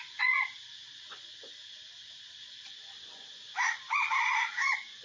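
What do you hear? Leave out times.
Caged decoy red junglefowl roosters crowing one after another.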